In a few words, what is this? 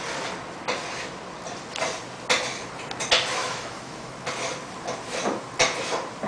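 dishes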